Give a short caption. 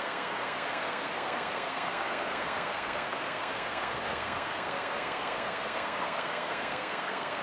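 Ryusei Falls, a tall waterfall, giving a steady, unbroken rush of falling water.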